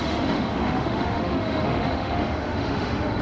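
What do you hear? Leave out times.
Union Pacific diesel freight locomotives running as they come toward and pass beneath, their engines a heavy low drone.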